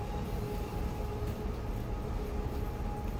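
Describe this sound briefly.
Steady low drone of a Volvo B11R coach's inline-six diesel and road noise, heard inside the cabin while the bus cruises, with a faint steady whine above it.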